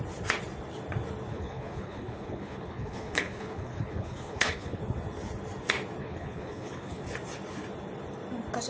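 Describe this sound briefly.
Kitchen knife cutting through raw carrots and knocking on a wooden cutting board.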